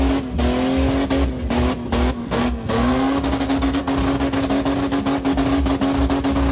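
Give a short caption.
Car engine at full throttle while the car ploughs through deep mud.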